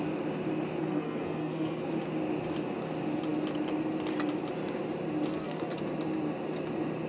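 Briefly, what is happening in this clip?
Airbus A321 cabin with its CFM56-5B engines running at idle during taxi: a steady hum with a low drone and a slightly wavering tone, and no spool-up for take-off.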